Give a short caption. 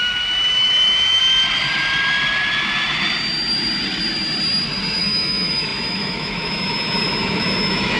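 Turbine helicopter engine spooling up.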